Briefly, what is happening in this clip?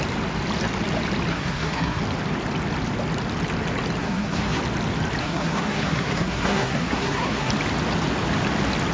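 Water rushing and splashing at an 81-metre motor yacht's bow wave, mixed with wind on the microphone.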